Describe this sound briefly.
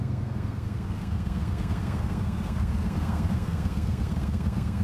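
De Havilland Beaver floatplane's engine running with a steady deep drone as the floats plough through the water, a rush of spray mixed in.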